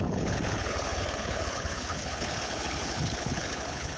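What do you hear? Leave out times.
Small motorcycle engine running while the bike rides along, with wind rumbling on the microphone throughout.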